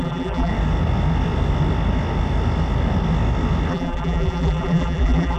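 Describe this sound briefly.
Steady road and engine noise of a car driving on fresh asphalt, heard from inside the car, with a faint steady whine over it.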